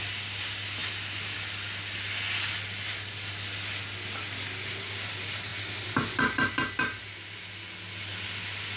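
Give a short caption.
Minced meat and onion sizzling steadily as they fry in a stainless-steel pan, stirred with a wooden spoon.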